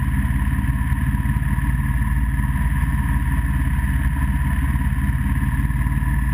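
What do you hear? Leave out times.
Motorcycle engine running under way over a steady rush of wind and road noise.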